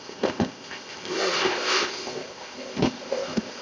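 Plastic cabin air filter cover being fitted and closed on its housing: light clicks and a rustling scrape, then one sharp snap about three seconds in.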